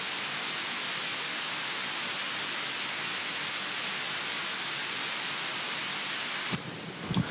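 Steady hiss, like static on an open audio line, that cuts off suddenly about six and a half seconds in, giving way to faint knocks and room sound.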